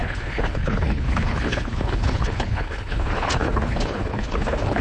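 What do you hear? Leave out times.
Mountain bike descending a rough enduro trail at speed: wind buffeting the microphone as a steady heavy rumble, with many sharp clicks and knocks from the tyres and bike rattling over rocks and roots.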